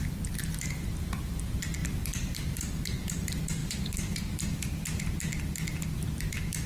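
Quick, irregular light clicks and ticks as a small metal part of a CAV diesel injection pump is turned and wiped with a rag in gloved hands, over a steady low hum.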